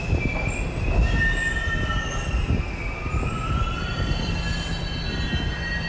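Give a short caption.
R68 subway train pulling into the station and braking: a loud rumble of wheels on rail as the cars pass.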